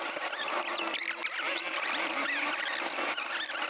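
Fast-forwarded footage audio: speech and car sound sped up into a high-pitched, squealing chipmunk chatter of quick rising and falling chirps, with no low end.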